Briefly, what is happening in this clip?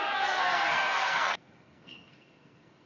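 Two table tennis rallies: the celluloid-style plastic ball clicks off rubber-faced bats and the table in quick strikes.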